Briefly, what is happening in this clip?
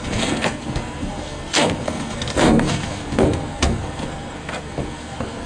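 Irregular clicks, knocks and scrapes of hands fitting a clip and panel into place on a desktop PC case.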